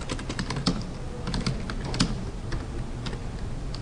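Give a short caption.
Typing on a computer keyboard.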